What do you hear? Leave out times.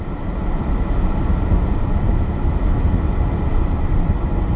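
Road noise inside a moving car.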